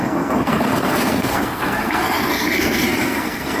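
Traxxas X-Maxx 8S radio-controlled monster truck driving, its electric motor giving a wavering whine over a steady noisy hiss.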